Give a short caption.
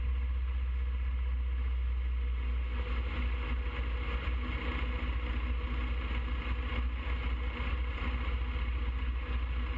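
A 2007 Harley-Davidson Fat Boy's air-cooled Twin Cam 96 V-twin running steadily as the motorcycle cruises along the road, heard from a camera mounted on the bike.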